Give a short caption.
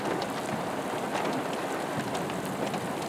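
Heavy thunderstorm rain pouring in a dense, steady hiss.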